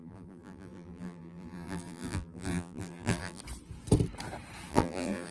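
Hands handling a cardboard box: scraping and rustling with a scatter of sharp taps and clicks, the sharpest about five seconds in.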